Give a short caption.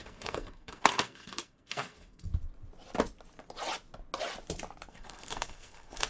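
Clear plastic wrapper being torn and crinkled off a cardboard trading-card mini-box, with the boxes handled and set down on a rubber mat. Irregular crackling and tearing strokes, a few sharper than the rest.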